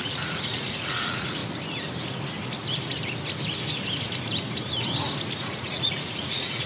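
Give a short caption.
Rushing water of a snow-banked cascading waterfall under a continuous chorus of small birds chirping.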